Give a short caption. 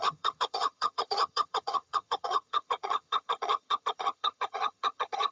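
Partridge calling in long runs of rapid, repeated clucking notes.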